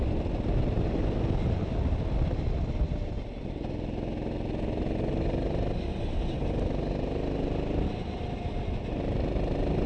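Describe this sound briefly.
Go-kart engine idling.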